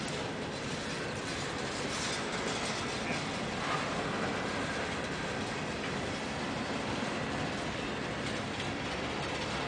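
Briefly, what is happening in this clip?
Freight train of coal hopper cars rolling past: a steady rumble and rattle of steel wheels on the rails, with a few louder knocks along the way.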